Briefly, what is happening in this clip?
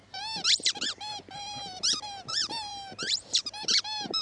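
A cocker spaniel chewing a red rubber squeaky ball, squeezing out quick runs of high squeaks that bend in pitch.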